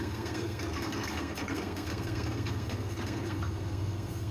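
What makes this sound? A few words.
machine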